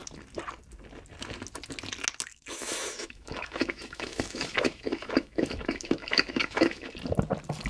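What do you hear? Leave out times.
Close-miked chewing and biting of grilled chicken drumstick meat dipped in a creamy white sauce, with a few short pauses between mouthfuls.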